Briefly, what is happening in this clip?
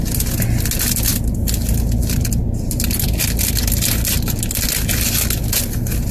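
Clear plastic packaging crinkling as a paper notepad is worked back into it, in many short crackles, over a low steady hum.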